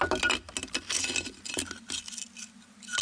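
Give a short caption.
A folding knife being batoned through a charred log with a piece of board: irregular sharp knocks of wood striking the blade, cracking and scraping as the charred wood splits, and pieces knocking onto wooden boards. A faint steady hum runs underneath.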